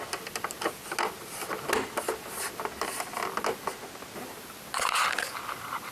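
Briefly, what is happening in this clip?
InFocus ScreenPlay 7205 projector's plastic housing being handled and turned over: scattered clicks, taps and light scrapes.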